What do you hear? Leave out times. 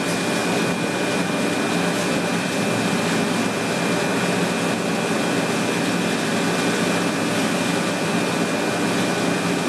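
Steady, even running noise of an industrial roll-cutting guillotine machine and its through conveyor, with a faint high steady whine. No blade stroke or impact is heard.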